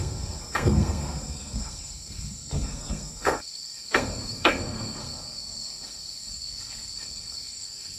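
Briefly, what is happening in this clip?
Wooden wall planks being handled and knocked into a frame: scattered wooden knocks and bumps.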